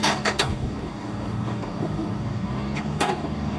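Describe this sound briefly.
An engine idling steadily under scattered sharp metallic clicks and clanks as flatbed strap winches are loosened and ratchet straps released from a load of wrecker bodies.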